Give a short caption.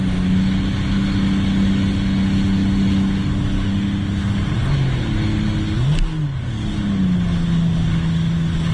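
Supercharged engine of a 2018 Sea-Doo RXT-X 300 personal watercraft, fitted with a Riva Racing free-flow exhaust, running steadily at speed under a constant rush of wind and water.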